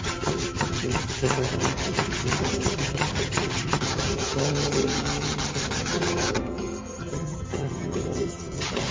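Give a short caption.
Hand sanding a steel framing square with a sanding block: rapid back-and-forth scrubbing of abrasive on steel, cleaning the face so the white paint stays only in the stamped markings.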